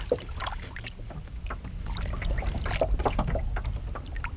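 Lake water splashing and dripping, with scattered small knocks, as a musky is handled in a landing net at the side of a boat, over a low steady rumble underneath.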